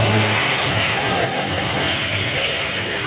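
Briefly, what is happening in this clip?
Airbus A400M's four Europrop TP400 turboprops at takeoff power: a loud steady drone with a deep propeller hum under a broad rushing noise.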